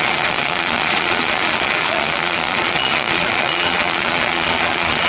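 Forklift engine running steadily under load as it pushes a shipping container onto a truck bed. A reversing alarm gives short high beeps from about halfway through, and there are a few brief hisses.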